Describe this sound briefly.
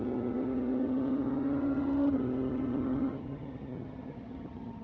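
BMW S1000R's inline-four engine and exhaust under hard riding. The engine note climbs and falls with the throttle, dropping sharply at several quick gear changes, over a steady rush of wind at speed.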